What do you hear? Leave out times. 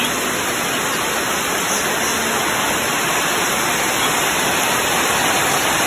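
Steady heavy rain.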